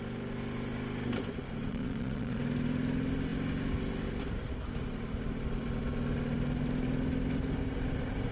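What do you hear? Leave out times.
Harley-Davidson V-twin motorcycle engine running steadily under way, heard through a helmet-mounted lavalier mic with wind rumble.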